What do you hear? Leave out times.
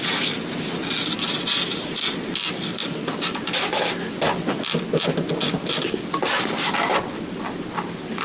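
Small pieces of solidified solder and aluminium foil being handled and picked up off a countertop: scattered light clicks, scrapes and crinkles.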